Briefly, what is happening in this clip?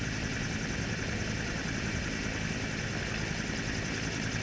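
Helicopter in flight, its rotor and turbine engine running steadily, heard from a camera mounted beside the landing skid.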